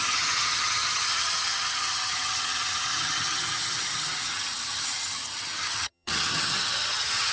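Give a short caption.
Handheld electric angle grinder with an abrasive disc grinding along a steel sword blade: a steady hissing grind of disc on metal, throwing sparks.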